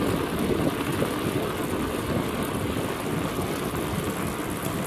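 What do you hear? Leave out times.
Rushing noise of riding a bicycle along a paved path: wind on a smartphone's microphone and tyres rolling.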